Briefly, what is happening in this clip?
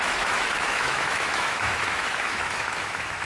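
Concert audience applauding.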